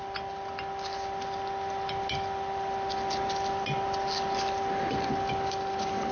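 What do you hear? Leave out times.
Steel parts of a TS-210 lathe's three-jaw chuck clinking and clicking as the scroll is worked back into the chuck body by hand and with a small screwdriver.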